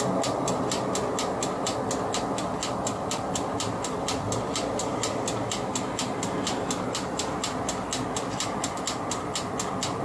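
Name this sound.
kitchen timer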